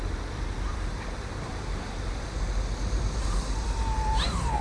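Steady low rumble of wind buffeting the microphone. Near the end comes a warbling tone that glides up and down several times a second.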